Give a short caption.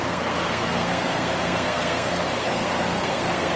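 Steady roar of a hand-held gas torch playing its flame over bronze to heat it for a hot patina, with a steady low hum underneath.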